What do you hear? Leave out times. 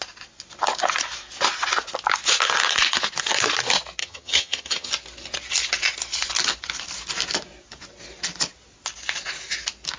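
Crinkling and tearing of a Kinder Joy egg's foil seal and plastic toy-capsule wrapping as it is handled and opened, with small plastic clicks.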